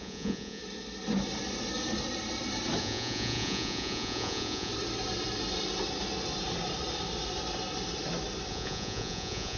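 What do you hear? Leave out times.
Steam locomotive hissing steam.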